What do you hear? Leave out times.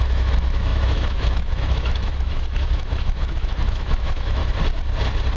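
Land Rover 4x4 driving slowly over a rough gravel track, heard from inside the cab: a steady low engine drone mixed with tyre and suspension rumble.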